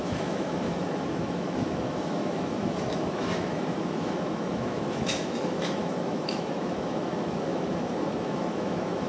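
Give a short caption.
Steady roar of glassblowing furnaces and exhaust fans, with scattered metallic clinks and taps of steel hand tools set down and picked up on a steel bench.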